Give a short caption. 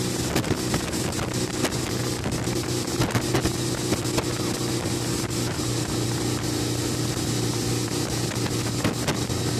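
Mercury four-stroke outboard motor running steadily at speed while towing a banana boat. It gives a constant engine hum under a loud hiss of wind and churning water.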